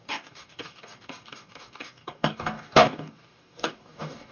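Plastic parts of a TOMY Lay an Egg toy being handled and knocked on a tabletop: a run of light clicks and clatters, with a sharp knock about three seconds in, alongside short squirts from a spray bottle as cleaner goes onto the green plastic top.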